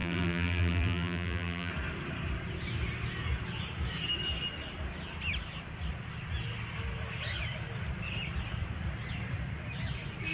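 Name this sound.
birds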